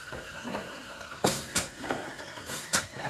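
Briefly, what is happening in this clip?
Blackstone hit-and-miss oil engine running.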